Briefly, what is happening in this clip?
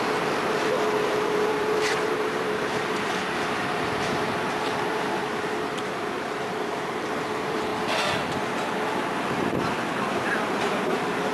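Tram standing at a stop with its doors open: a steady hum from its onboard equipment over street background noise.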